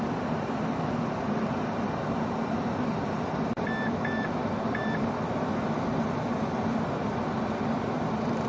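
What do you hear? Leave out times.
Snowblower engine running steadily in heavy snow.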